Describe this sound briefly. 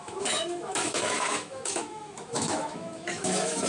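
Stainless steel pots, pans and plates clattering and clinking as washed utensils are set down in a crowded dish rack. There are several sharp knocks, some with a short metallic ring.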